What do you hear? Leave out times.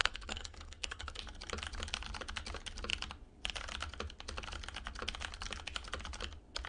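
Fast, continuous typing on a Filco Majestouch 2 TKL mechanical keyboard, built with lubed, stickered 67g Cherry MX Clear tactile switches, lubed Costar stabilizers and dye-sub PBT keycaps.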